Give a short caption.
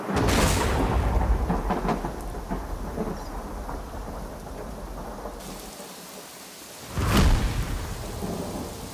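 Thunderstorm.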